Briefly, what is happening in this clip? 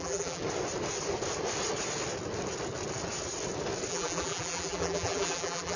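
Steady rush of wind and road noise from a motorcycle riding at highway speed, with a constant drone underneath.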